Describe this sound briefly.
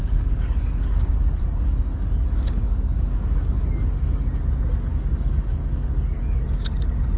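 Steady low rumble of open-air ambience on a kayak on the sea: wind on the action-camera microphone and water against the plastic hull, with a faint high hiss, small chirps, and a couple of short clicks from handling the rod and reel.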